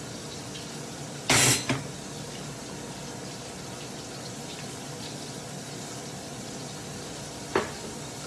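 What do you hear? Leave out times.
Kitchenware clatter while cooking.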